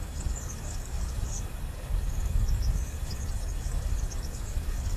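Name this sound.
air rifle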